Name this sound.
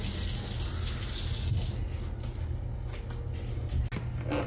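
faucet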